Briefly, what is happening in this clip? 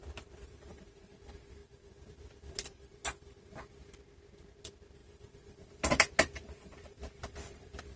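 Small screws being driven back into a laptop's plastic bottom cover with a precision screwdriver: scattered clicks and taps of the driver and screws against the case.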